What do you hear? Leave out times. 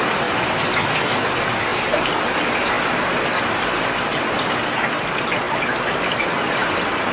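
Heavy rain falling steadily, an even hiss with scattered sharp ticks of drops striking close by.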